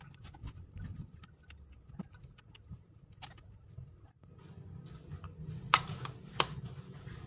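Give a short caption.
Kitchen scissors snipping a leek into small pieces over a glass dish, a quick run of small clicks.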